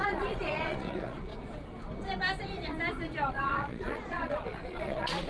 Baishatun Station, 苗栗縣通霄鎮 - walking into the Station
walking into the Station, Crowded crowd
Miaoli County, Tongxiao Township, 9 March, 13:46